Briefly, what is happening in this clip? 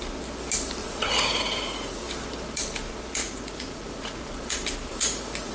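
Mostly quiet.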